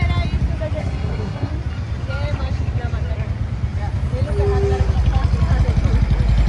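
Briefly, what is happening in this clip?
Car and motorbike horns honking in slow, congested road traffic over a steady low rumble of engines.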